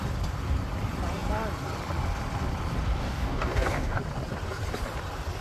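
Wind buffeting the microphone on a moving two-wheeler, a steady low rumble mixed with road noise.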